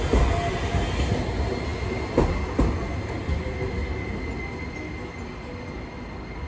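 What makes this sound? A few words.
tram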